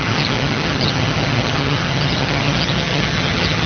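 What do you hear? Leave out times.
Diesel locomotives of an approaching freight train heard from a distance.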